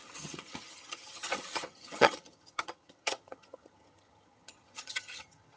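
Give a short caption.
Hard plastic and metal objects clattering and knocking as PVC pipe and fittings are rummaged through and moved aside.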